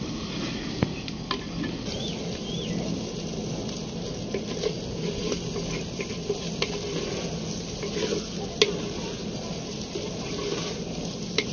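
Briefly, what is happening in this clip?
A ladle stirring and scraping through rice in a clay pot over a wood fire, over a steady sizzle of the food cooking.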